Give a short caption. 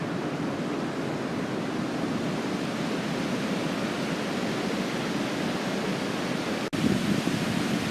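Steady rushing whitewater of the Niagara River rapids, an even noise with no breaks.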